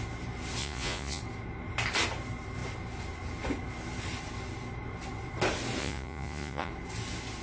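Handling noise from a small rug being unrolled and laid on a concrete floor: two sharp knocks, about two and five and a half seconds in, with a couple of softer ones between, over a low steady hum.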